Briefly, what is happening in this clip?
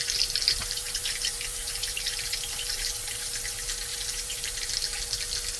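Bathroom sink tap running steadily into the basin, with a faint steady whine in the pipes.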